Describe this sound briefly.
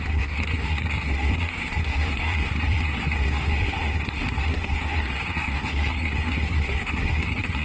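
Motorcycle cruising at steady highway speed: an even engine drone mixed with wind rush over the camera microphone, without changes in pace.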